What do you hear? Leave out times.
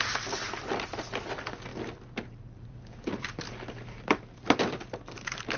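A paper gift bag and its tissue rustling and crinkling as a boxed item is pulled out. This thins into sharp clicks and crackles of stiff plastic clamshell packaging being flexed and picked at by hand.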